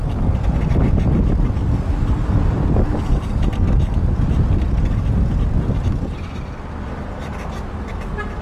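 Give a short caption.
Wind buffeting the microphone of a handlebar-mounted camera on a moving bicycle, a heavy low rumble.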